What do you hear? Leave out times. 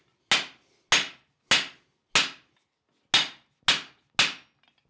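Hand hammer striking the top die of a blacksmith's guillotine tool on the anvil.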